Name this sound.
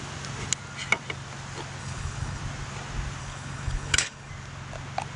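utensils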